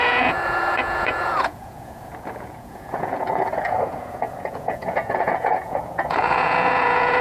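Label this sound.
cordless drill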